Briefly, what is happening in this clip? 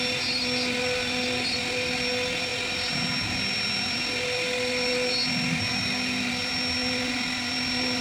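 CNC router spindle running with a steady high whine as its fine engraving bit cuts grooves into a wooden door panel for a 2D carving.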